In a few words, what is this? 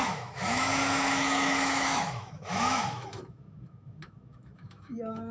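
hair dryer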